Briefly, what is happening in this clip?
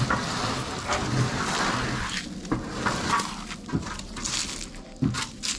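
A corrugated asbestos-cement roof sheet scraping and crackling as it is slid down off the roof.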